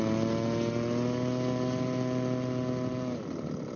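Model aircraft's piston engine running at a steady high throttle, its note creeping slightly higher, then dropping in pitch and wavering about three seconds in.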